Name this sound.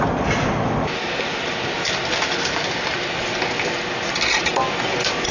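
hand tools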